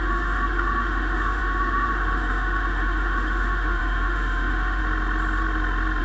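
Motorcycle engine idling steadily, with an even low rumble and a constant higher hum over it.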